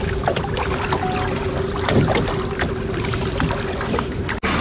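Wind on the microphone and water lapping against a small boat, under a steady low hum. A brief louder rush of noise comes about two seconds in, and the sound cuts out for an instant near the end.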